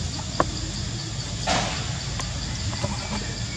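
Insects chirping in a steady, evenly pulsing high-pitched chorus, with a brief rustle about two seconds in and a couple of small clicks.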